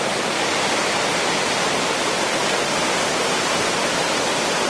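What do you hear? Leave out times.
Fukiware Falls, a wide cascade of water pouring over a long sloping rock ledge, making a steady, even rushing sound.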